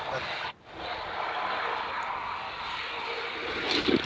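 Steady rushing background noise carried over a video call's audio, cutting out briefly under a second in.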